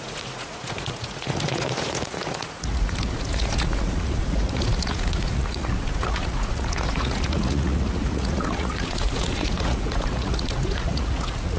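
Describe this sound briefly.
Steady rain falling.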